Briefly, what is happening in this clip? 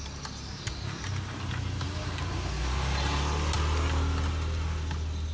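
Plastic laptop case being handled on a workbench: a scattering of sharp clicks and knocks.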